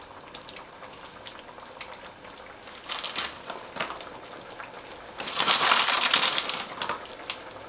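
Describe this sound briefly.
Tomato sauce with chicken simmering and bubbling in a stainless steel frying pan.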